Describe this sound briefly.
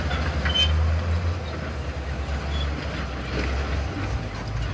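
Heavy diesel engine of earthmoving machinery running, its low drone stepping up and down in pitch.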